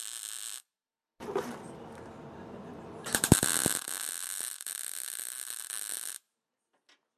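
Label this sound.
welder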